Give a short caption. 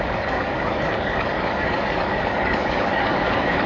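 WDM-3A diesel-electric locomotive running as it rolls slowly into the station, drawing nearer and growing gradually louder. A steady high whine sits over the engine sound.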